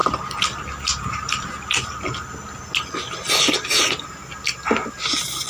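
Close-miked eating sounds: repeated sharp, wet clicks of chewing and mouth smacks, mixed with fingers squishing rice and cabbage-and-pea curry on a steel plate. A short hissy rustle comes near the end.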